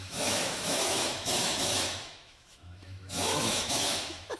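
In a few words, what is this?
differential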